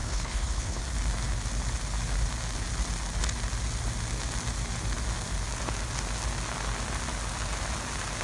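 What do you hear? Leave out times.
Concentrated sulphuric acid fizzing and sizzling as it chars and dehydrates the bread and breading of a McChicken sandwich. There is a steady soft hiss with a few faint crackles scattered through it.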